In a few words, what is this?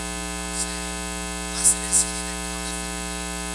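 mains hum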